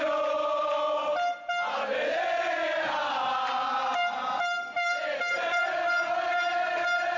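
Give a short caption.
A group of men chanting and shouting in celebration, with a horn blasting over them.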